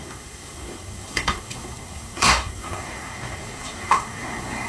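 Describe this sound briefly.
Household iron handled on a padded ironing board while pressing fusible interfacing: scattered knocks and clicks as the iron is set down, lifted and stood on its heel.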